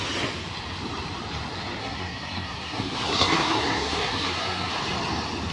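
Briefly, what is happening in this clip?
Small sea waves breaking and washing up a sandy beach, with wind rumbling on the microphone.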